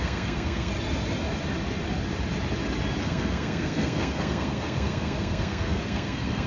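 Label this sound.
freight train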